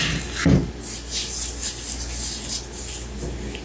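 A single dull knock a little under a second in, then faint scraping and rustling as a gloved hand works through oatmeal cookie dough in a plastic mixing bowl.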